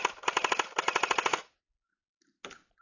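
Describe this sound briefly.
Airsoft bullpup rifle firing on full auto in several bursts of rapid shots.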